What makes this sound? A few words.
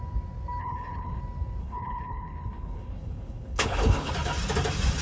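car engine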